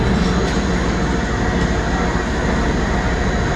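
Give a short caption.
Diesel train standing at the platform with its engine running steadily.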